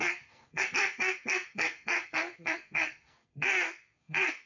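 Duck call blown in a comeback call: a fast run of short, loud quacks, about four a second, then two longer quacks near the end.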